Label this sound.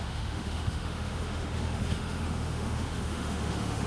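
tractor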